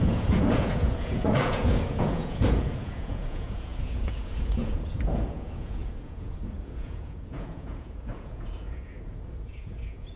samochodzy przejeżdzają mostem, warsztaty z Jackiem Szczepankiem